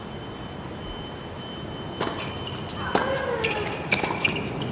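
Tennis ball struck back and forth by racquets on a hard court: a quiet lead-in, then sharp pops about a second apart starting some two seconds in, one of them followed by a player's short grunt.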